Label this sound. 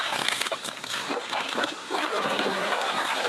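water splashing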